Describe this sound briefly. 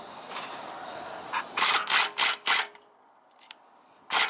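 Pneumatic hand tool worked against a car's front wheel hub in short trigger bursts.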